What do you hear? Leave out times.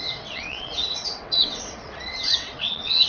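Fledgling canary chirping during hand-feeding: many short, high chirps in quick runs.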